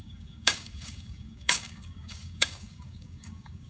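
A long thin wooden stick swung hard into scrub vegetation: three sharp, whip-like strikes about a second apart.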